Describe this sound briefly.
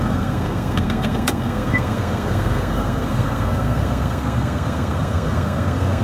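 Steady road and tyre noise heard inside the cabin of a 2010 Acura MDX driving on fresh winter tyres.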